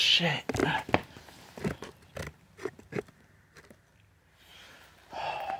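Handling noise as the camera is moved and set down low: a series of sharp knocks and clicks, after a brief murmured voice at the start and before a breathy rush near the end.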